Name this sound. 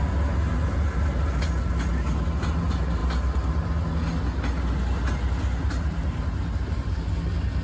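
freight train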